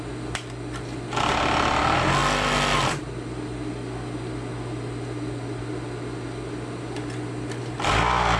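Industrial overlock sewing machine with its motor humming steadily between seams. It runs in two short bursts of stitching, one about a second in lasting nearly two seconds and another starting near the end.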